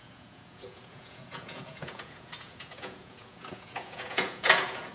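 Small clicks and rustling from handling a 7-in-1 card reader, then two louder scrapes in quick succession near the end as the reader and its drive-bay bracket are pushed into the PC case's front bay.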